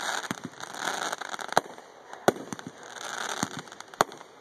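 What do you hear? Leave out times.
Aerial firework shells fired from mortars bursting in quick succession.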